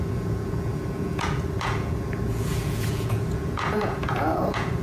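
A child's small fork tapping and scraping against a plastic plate: a couple of light clicks about a second in, then a quick cluster of clicks near the end.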